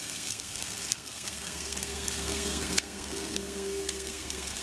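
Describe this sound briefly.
A steel ladle stirring and scraping in an aluminium pot, its clinks ringing off the metal, over the steady sizzle of onions and green chillies frying in oil.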